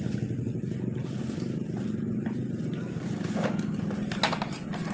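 Plastic bag rustling and plastic toy trucks clattering as they are pulled out of the bag and set down, with a few sharp knocks near the end, over a steady low rumble.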